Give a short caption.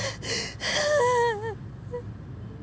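A woman sobbing: sharp, gasping in-breaths.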